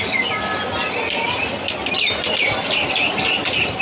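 Small birds chirping repeatedly in the background, with a few light taps and scrapes of chalk on a blackboard.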